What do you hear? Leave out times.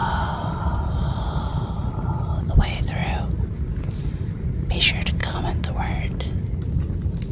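Soft, close-miked whispering in several short phrases separated by pauses, with a few sharp mouth clicks.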